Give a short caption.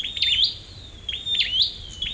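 Flowerpecker calling.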